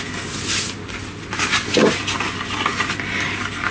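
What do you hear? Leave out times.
Punched paper pages and cardstock covers being pressed onto disc-binding discs: irregular small clicks and taps with some paper rustling.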